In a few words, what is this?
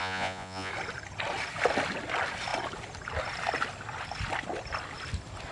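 wading water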